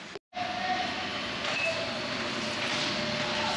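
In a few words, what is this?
traffic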